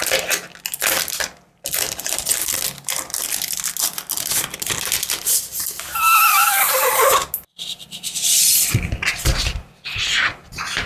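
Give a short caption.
Thin clear plastic sleeves crinkling and peeling as a paper guide card and sticker sheet are slid out and unwrapped.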